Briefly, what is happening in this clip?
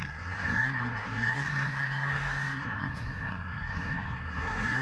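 Snowmobile engine revving up and down again and again, with a couple of longer holds at high revs.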